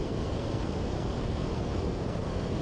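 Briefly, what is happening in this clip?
Loud, steady rushing of airflow on the microphone of a camera carried on a small aircraft in flight, with a constant engine drone under it.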